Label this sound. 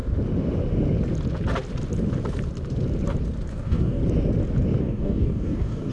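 wind noise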